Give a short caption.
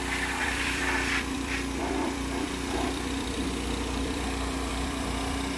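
Pressure washer's small engine running steadily while its wand blasts water onto a truck cab with a hissing spray.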